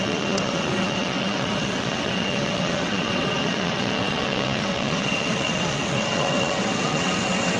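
Steady, loud din of printing-plant machinery running on a factory floor: a dense mechanical noise with a high steady whine through it.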